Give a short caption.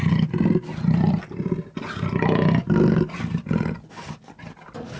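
Jaguar growling: a low growl.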